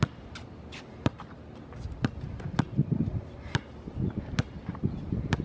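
Basketball being dribbled on a hard court: about ten sharp bounces, irregularly spaced half a second to a second apart.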